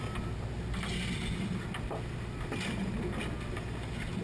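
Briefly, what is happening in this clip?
Steady low hum of a fishing boat's engine.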